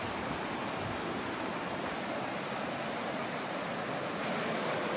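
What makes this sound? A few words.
flowing water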